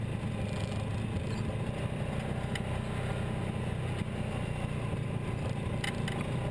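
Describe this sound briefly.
Polaris RZR XP 900 side-by-side's twin-cylinder engine running as it crawls over rough ground, the engine note rising and falling with the throttle. A few sharp knocks and brief dips in loudness break in.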